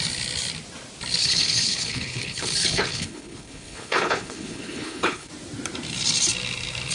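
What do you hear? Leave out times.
Small radio-control servo in a Kyosho 1/8 Honda NSR500 Hang On Racer motorcycle whirring in many short bursts with brief pauses between them, as it is driven back and forth under test.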